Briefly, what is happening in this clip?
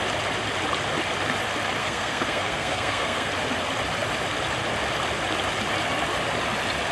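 Steady rushing of shallow river water flowing over the riverbed, with no break or change.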